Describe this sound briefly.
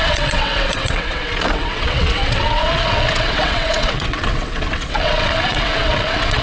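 E-bike motor whining while riding, its pitch sagging and rising with speed, over a steady low rumble of the ride.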